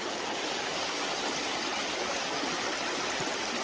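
Mountain spring water running in a steady, even rush.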